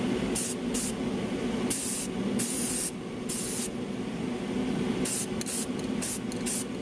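Rust-Oleum aerosol spray can spraying paint onto plastic model-kit parts in a series of short hissing bursts, some about half a second long, over a steady low hum.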